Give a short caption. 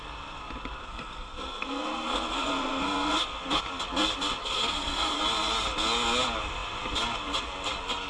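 Dirt bike engine running under changing throttle, its pitch rising and falling as it revs up and eases off, over a rush of wind on the microphone.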